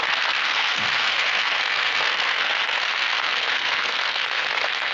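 Studio audience applauding: a steady wash of clapping that dies away right at the end.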